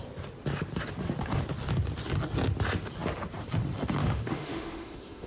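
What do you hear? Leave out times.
A cat playing.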